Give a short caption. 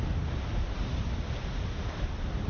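Wind blowing across the microphone at sea, a steady low rumble with a fainter hiss of waves over it.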